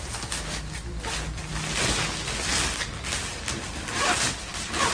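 Zipper of a fabric tent carry bag being pulled open in several short runs, with handling noise from the bag as it is opened.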